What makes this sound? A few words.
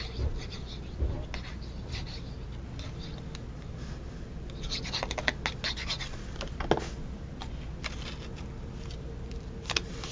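paper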